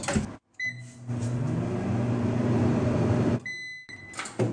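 Microwave oven door clicking shut, then a beep as it starts and a steady hum while it heats for a couple of seconds. A longer beep marks the end of the cycle, followed by clicks as the door latch is opened.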